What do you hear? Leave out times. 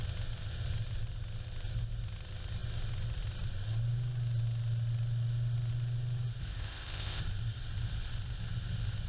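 Car driving on an asphalt road: a loud, steady low rumble of engine and tyres.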